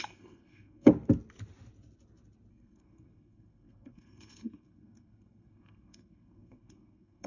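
A desk tape dispenser in use: tape pulled and torn off, and the dispenser set down on the table with a loud double knock about a second in. After that come soft rustles and light taps as paper pattern pieces are pressed and taped together.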